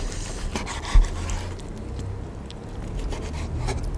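A carving knife sawing through a roast beef held with a carving fork: rubbing, rasping strokes with small clicks, and a soft thump about a second in.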